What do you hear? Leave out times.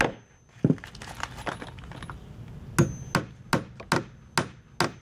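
Hammer striking wooden deck planks.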